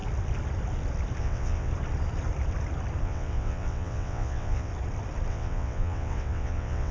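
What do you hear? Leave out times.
Shallow creek trickling over gravel, a steady soft water sound with a low rumble underneath.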